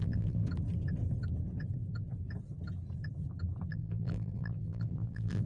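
Low engine and road rumble inside a Hyundai car's cabin at slow driving speed, with the turn indicator ticking evenly, about two to three ticks a second, from about a second in.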